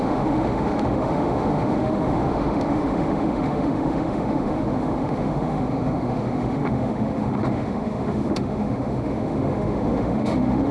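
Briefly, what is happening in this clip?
Steady in-cabin engine and road noise of a vehicle driving on a wet road, heard through a dashcam's microphone, with tyres hissing on the wet surface.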